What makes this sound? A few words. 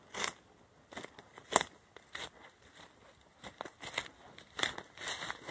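footsteps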